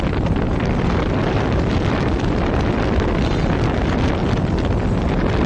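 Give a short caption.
Loud, steady wind buffeting the microphone, with the low rumble of a moving vehicle underneath.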